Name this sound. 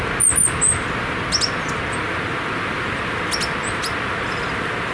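long-tailed tit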